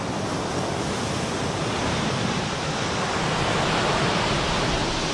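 A steady rushing noise, like a soundtrack ambience, swelling slowly and loudest in the second half.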